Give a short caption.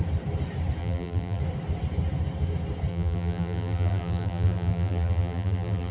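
Steady low rumble of a truck's engine and road noise heard inside the cab while it moves slowly.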